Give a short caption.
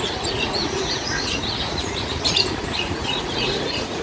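Birds chirping: a steady stream of short, overlapping high calls.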